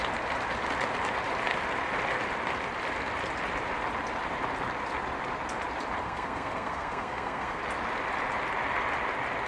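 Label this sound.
rain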